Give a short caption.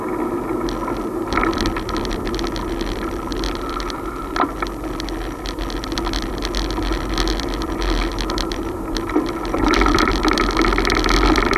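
Road and ride noise of a two-wheeler rolling through city streets, a steady rumble with a few short knocks.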